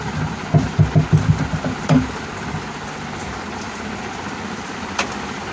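Handling noise through a small transistor amplifier with a microphone connected: a quick run of low thumps, a sharp click about two seconds in and a fainter click near five seconds, over the amplifier's steady hiss.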